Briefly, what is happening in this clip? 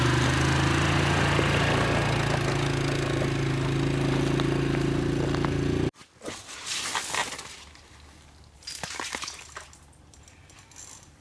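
ATV engine running steadily as it tows a trailer across the ice.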